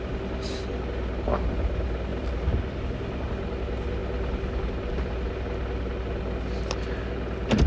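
Vehicle running slowly along a dirt road, heard from inside the cabin: a steady low engine and road rumble, with a couple of faint knocks from the vehicle.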